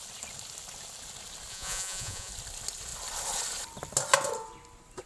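Chicken curry sizzling in a steel kadai as sliced tomatoes are tipped in, with a sharp metallic clank about four seconds in as a steel plate is set on as a lid, after which the sizzle drops away.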